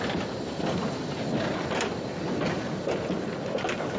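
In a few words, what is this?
steam locomotive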